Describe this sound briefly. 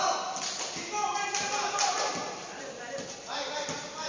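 Basketball game in a large covered court: players' voices calling out, with sharp thuds of the ball on the concrete floor and backboard scattered throughout.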